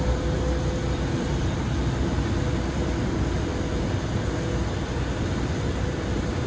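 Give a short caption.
A riverboat's engine running steadily under way, with water rushing past the hull.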